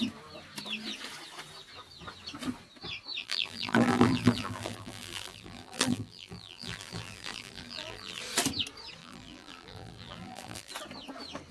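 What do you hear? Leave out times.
Chickens clucking and cheeping in many short high chirps, with occasional knocks of a plastic scoop in a metal pot.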